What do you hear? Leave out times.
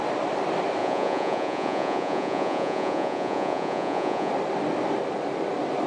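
Steady running noise inside a 413/455-series electric train car cruising through a tunnel: an even rushing roar from the wheels and running gear, with a steady traction-motor hum from the MT54 motors that fades in and out.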